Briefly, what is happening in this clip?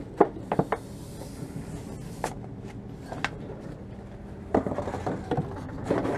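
Empty aluminium cans and plastic bottles knocking and clattering as they are handled in a wire shopping trolley and fed into a TOMRA reverse vending machine, over a steady low hum.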